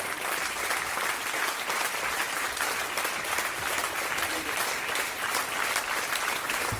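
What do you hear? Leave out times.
Audience applauding: many people clapping together at an even, sustained level.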